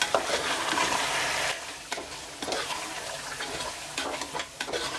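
Chicken and spice masala sizzling in hot oil on high flame while a metal spatula stirs and scrapes it around the pot. The sizzle is loudest for about the first two seconds, then settles, with scrapes and clicks of the spatula throughout.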